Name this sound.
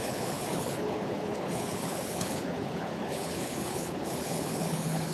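spray can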